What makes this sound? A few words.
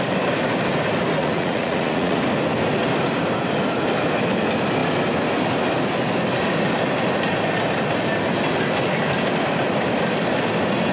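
freight train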